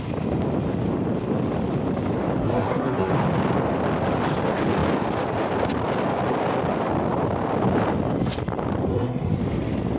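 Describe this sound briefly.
Steady wind rush on the microphone and road noise from riding on an open two-wheeler.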